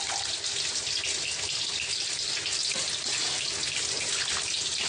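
Tempe frying in hot oil, crackling and sizzling steadily, with liquid sloshing as a ladle stirs a pot of meatball soup. One sharp knock about three seconds in.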